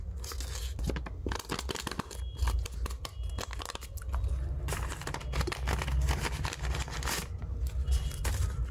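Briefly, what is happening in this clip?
Paper rustling and crinkling as a hand-made paper blind bag is opened and folded paper slips are pulled out and unfolded, in many quick crackles, over a steady low hum.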